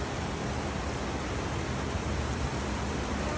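Heavy rain pouring onto wet pavement: a loud, steady hiss that cuts off abruptly just before the end.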